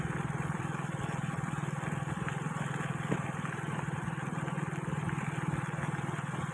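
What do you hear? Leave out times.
Motorbike engine running steadily while riding along a dirt road, with wind and tyre noise.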